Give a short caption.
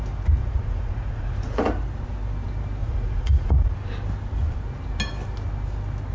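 Kitchen tongs and food knocking and clicking against a glass serving bowl as boiled corn cobs and cooked lobsters are plated: about a dozen irregular knocks.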